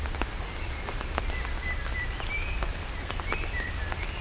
forest edge, mariborski otok - raindrops, umbrella
Kamnica, Slovenia, 27 April 2014, 19:40